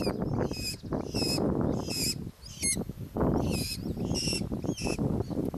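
Small falcon calling: a series of about eight short, high calls over a steady low rustle of leaves and wind noise.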